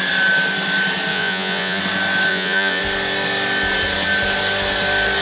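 Shark Stratos cordless stick vacuum running on carpet with a steady high whine from its motor, an uneven low rumble joining about two and a half seconds in.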